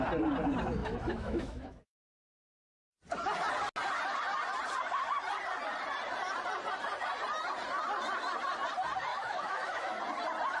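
Recorded laughter in two edited pieces: a short stretch of laughing that cuts off about one and a half seconds in, then after a second of dead silence a longer, dense stretch of laughter that stops abruptly shortly before the end.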